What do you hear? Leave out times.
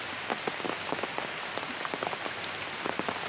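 Light rain falling on forest leaves.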